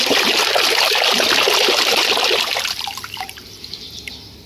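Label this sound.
water splashing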